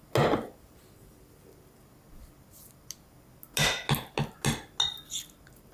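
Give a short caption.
A metal spoon clinking against a glass mixing bowl while stirring powder and water into batter.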